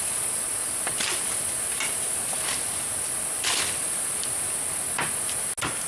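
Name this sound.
tool strikes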